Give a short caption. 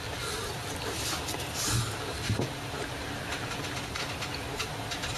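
Handling noise of a metal pocket caliper and a recovered expanded bullet on a cloth-covered table.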